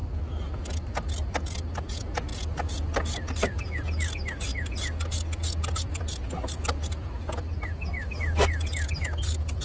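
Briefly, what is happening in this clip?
Socket ratchet clicking in irregular runs while turning out the starter's 14 mm upper mounting bolt, with metal tools clinking. Short runs of quick high chirps come a few times, over a steady low hum.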